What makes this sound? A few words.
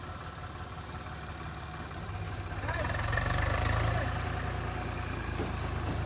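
tractor engine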